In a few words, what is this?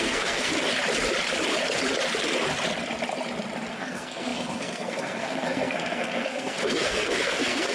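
fish splashing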